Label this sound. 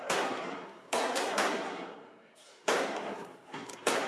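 gunfire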